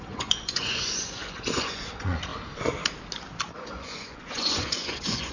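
Mouth sounds of people eating braised beef leg: biting and chewing meat off the bone, with scattered clicks of chopsticks against porcelain bowls.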